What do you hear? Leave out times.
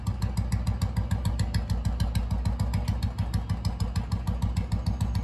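2003 Royal Enfield Bullet's single-cylinder four-stroke engine idling through its exhaust, with a slow, even thump.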